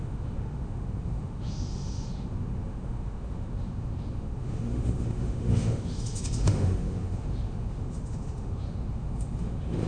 Emerald Dove Dr, Santa Clarita, CA, USA - World Listening Day: Hummingbirds
I've spent the past couple of months recording hummingbirds. I've got about 7 hours worth now. This is a really active 4 minute clip I just got this morning.
It's a trinaural recording from an array I designed myself.